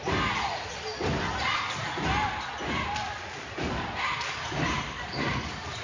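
A basketball being dribbled on a gym floor, bouncing about once or twice a second, with voices echoing in the hall.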